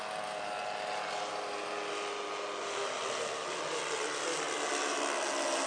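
The four propeller engines of a large radio-controlled scale model Super Constellation airliner make a steady multi-tone drone in flight. They grow louder as the model closes in, and the pitch drops slightly as it passes near the end.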